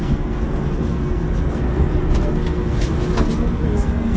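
Local commuter train heard from inside the carriage: a steady low rumble and hum, with a few faint clicks about three to three and a half seconds in.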